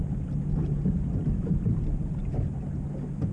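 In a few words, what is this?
boat motor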